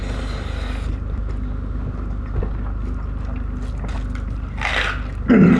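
Close-miked eating sounds: chewing and fingers working rice and curry on a plate, over a steady low hum. Two louder short mouth-noise bursts come near the end, the second the loudest.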